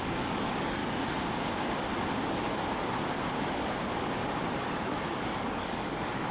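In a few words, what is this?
ocean surf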